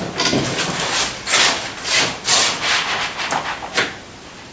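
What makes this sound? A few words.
paste brush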